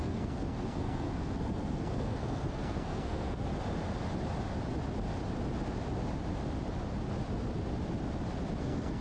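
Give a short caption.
Steady road noise of a car driving at highway speed: a low, even rush of tyres and wind on the microphone.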